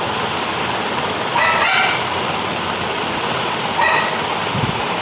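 Puppy giving short, high-pitched whimpers: two close together about one and a half seconds in and a single one about three and a half seconds in, over a steady hiss.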